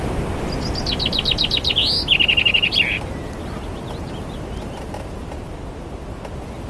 Soundscapes > Nature
A recording at RSPB Campfield Marsh.